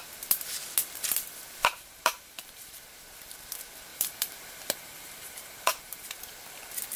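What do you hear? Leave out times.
Cleaver chopping on a round wooden chopping block: irregular sharp knocks in short runs with pauses between.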